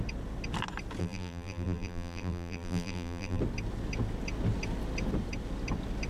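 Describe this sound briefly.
Car driving on a road.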